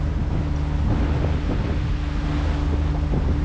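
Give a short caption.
Small boat's engine running steadily under way, a constant low drone, with wind buffeting the microphone.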